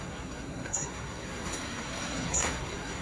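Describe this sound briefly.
Fingers handling a steel watch case, making about four short, high squeaks and clicks.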